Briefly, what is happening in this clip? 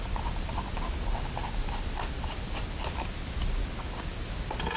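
A small screwdriver unscrewing a screw from the plastic back housing of a Parkside cordless LED work light: faint scraping ticks and creaks, with a few sharper clicks.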